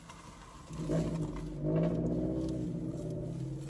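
A motor vehicle's engine running with a steady hum, swelling in level about half a second in and staying loud.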